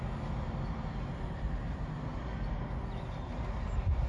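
Tractor engine running steadily as it pulls a seed drill through the field, a low, even rumble.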